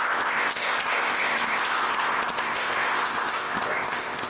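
Congregation applauding, a dense clapping that begins to die away near the end.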